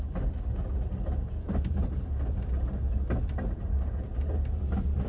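Narrow-gauge railway carriage running along the track, heard from inside: a steady low rumble with irregular clicks and knocks from the wheels and running gear.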